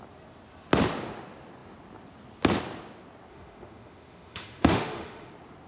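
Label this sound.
fireworks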